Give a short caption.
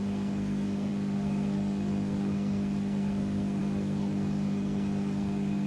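Steady electrical hum with a strong low tone and a row of evenly spaced overtones, unchanging throughout, over a faint hiss.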